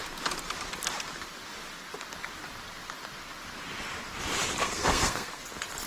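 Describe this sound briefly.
Steady rain falling on the water surface, with a few light clicks.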